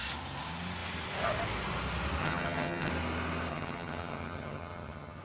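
Motor vehicle driving away, its engine hum and road noise fading out steadily over the last few seconds.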